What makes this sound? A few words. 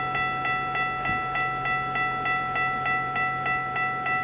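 crossing bell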